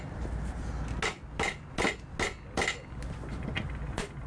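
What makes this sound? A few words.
hand slap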